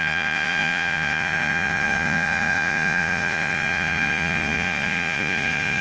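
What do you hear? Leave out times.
Two small full-range loudspeakers, driven by a Bluetooth audio module and an amplifier board sharing one 12 V supply, give out interference noise at zero volume: a steady high whine over a hiss, with an uneven low buzz beneath. The noise comes from the shared power supply.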